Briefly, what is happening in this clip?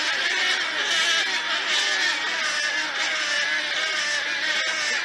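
Many birds calling at once in a dense, unbroken chorus of overlapping wavering calls.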